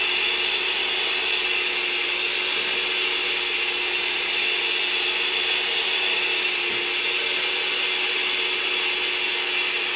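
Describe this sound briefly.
Clikon electric hand mixer running steadily, its beaters whipping milk and cream in a plastic bowl, with a steady motor whine.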